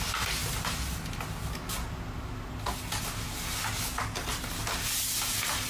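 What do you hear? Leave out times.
Steady low room hum with a scattered handful of faint clicks and taps.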